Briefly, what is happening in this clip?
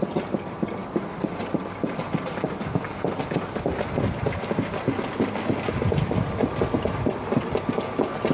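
Hoofbeats of a trotting harness horse pulling a sulky on a dirt track, a fast, even rhythm of knocks.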